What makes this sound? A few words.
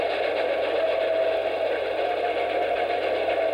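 film projector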